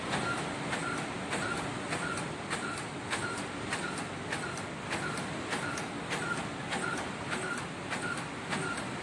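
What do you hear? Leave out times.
Hamburger box erecting machine running.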